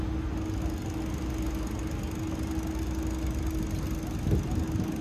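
River boat's engine running steadily, heard from aboard: a low rumble with a steady hum, plus a brief louder bump near the end.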